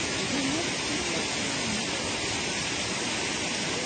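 Steady rushing of river water, an even hiss without breaks.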